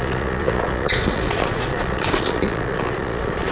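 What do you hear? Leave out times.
Close-miked chewing of a crispy breaded Chick-fil-A chicken tender: scattered small crunches and mouth clicks.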